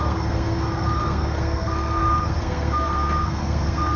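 Backup alarm beeping steadily, about one half-second beep a second, over the steady low running of a diesel engine, most likely the CAT 305E2 mini excavator's, as the machine moves.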